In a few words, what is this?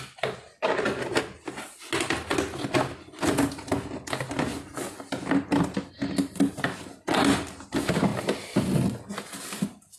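handling noise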